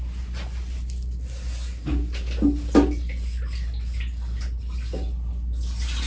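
Steady low room hum, with a few brief faint handling sounds about one and a half to two and a half seconds in.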